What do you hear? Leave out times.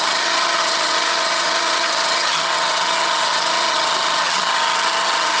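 Loader tractor's engine running steadily at an even speed, close by.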